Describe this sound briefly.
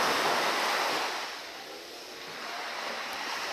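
Small waves breaking and washing up a sandy beach.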